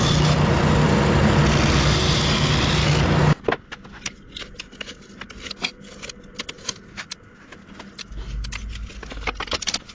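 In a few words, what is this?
power tools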